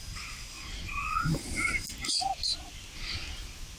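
A few faint, sharp computer mouse clicks about two seconds in, over a quiet room with some faint, indistinct voice sounds.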